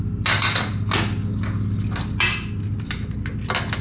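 Ratcheting band clamp being loosened and pulled off a glued wooden box: a few short clicks, clacks and rattles of the strap, handle and corner blocks, over a steady low hum.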